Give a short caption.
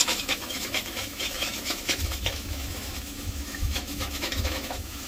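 Shaving brush working lather into a beard and onto the neck.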